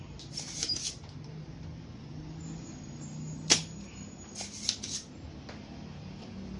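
Spring-loaded desoldering pump firing with one sharp snap about halfway through, sucking molten solder from the flyback transformer's pins, with shorter clusters of clicks and rattles around a second in and again just after the snap. A steady low hum runs underneath.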